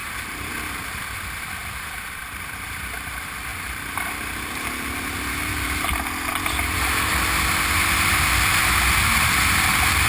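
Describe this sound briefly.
Honda Transalp V-twin engine running under way on a gravel road, heard through a GoPro with heavy wind rush and gravel noise from the tyres.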